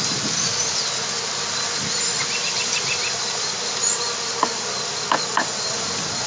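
Honeybees buzzing steadily around an open hive. About four seconds in comes a small sharp knock, then two louder knocks a quarter second apart.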